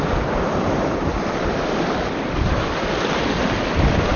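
Sea waves washing and breaking over shoreline rocks, a steady rushing of surf, with wind buffeting the microphone.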